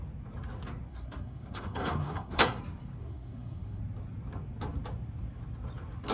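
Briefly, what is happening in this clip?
Irregular clicks, knocks and rattles of hand work on an AC condenser while its fan motor is being removed, coming in scattered clusters over a steady low hum.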